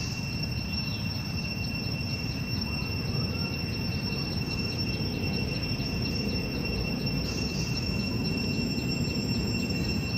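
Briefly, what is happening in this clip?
Insects trilling without pause at two steady high pitches, with a few brief higher chirps now and then over a low background rumble.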